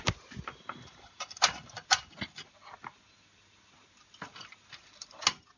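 Scattered light clicks and taps of handling, coming irregularly. Most fall in the first three seconds, then a short quiet stretch, then a few more, the loudest about five and a half seconds in.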